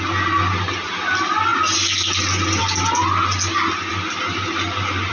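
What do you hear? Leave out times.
Whole spices, dried red chillies and bay leaves sizzling in hot oil in a metal kadai as asafoetida is added for a tempering, over a steady low hum.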